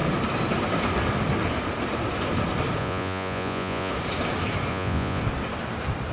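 A steam train hauled by a Hunslet Austerity saddle tank locomotive fading into the distance, its low rumble dying away. Birds chirp from about four and a half seconds in.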